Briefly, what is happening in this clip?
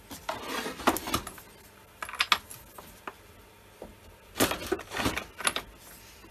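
Irregular metal clicks, knocks and rattles from a spanner working the bar nuts off a Stihl MS170 chainsaw and from the saw being handled.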